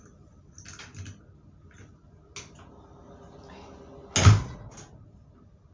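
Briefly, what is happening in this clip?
Round metal doorknob being twisted and rattled, with small latch clicks, on a stiff door that is hard to close.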